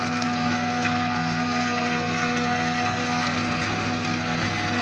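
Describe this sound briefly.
Claas Jaguar 870 self-propelled forage harvester running under load while chopping maize.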